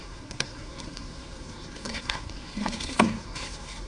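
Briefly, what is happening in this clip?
Handling noise of a 2-litre plastic water bottle and paper towel: crinkles and light taps.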